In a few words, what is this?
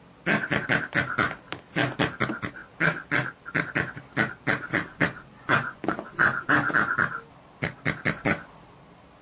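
human voice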